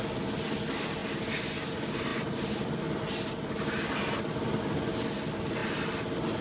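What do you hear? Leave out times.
Automatic salt packing machine running with a steady mechanical hum and a faint steady tone.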